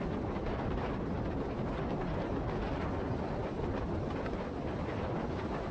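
A vehicle driving on the road: a steady rush of road and engine noise with a low rumble.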